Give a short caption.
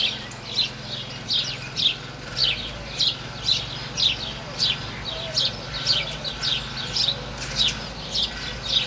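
A songbird singing.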